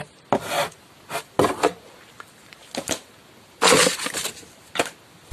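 Paper catalogue in a clear plastic wrap and paper leaflets rustling and crinkling as they are handled in a cardboard box. The sound comes as several short rustles, the loudest about four seconds in.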